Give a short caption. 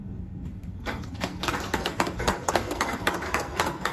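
Applause from a small group.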